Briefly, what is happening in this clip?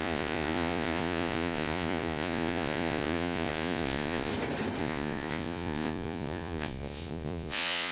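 A long rake of short-wheelbase steel mineral wagons ('windcutters') rolling past close by, a steady clatter of wheels on the rails.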